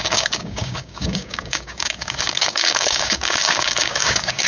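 Foil wrapper of a Pokémon trading card booster pack crinkling in the hands as the cards are pulled out of the torn-open pack, in irregular crackly rustles.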